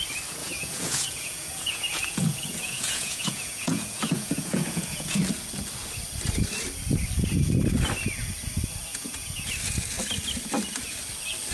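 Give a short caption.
Scattered knocks and clatter of aluminium motorcycle cases and a glass bottle being handled and set down, with a few dull thuds, over a steady high insect hum and occasional bird chirps.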